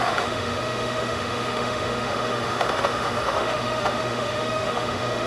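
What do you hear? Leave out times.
Sherline CNC chucker lathe turning a metal bar: a steady motor hum with the rough scraping of the cutting tool and a few ticks as a long spiral chip peels off.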